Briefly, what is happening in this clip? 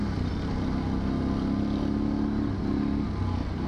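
Can-Am Renegade 1000 XXC ATV's V-twin engine running under changing throttle, its pitch rising and falling.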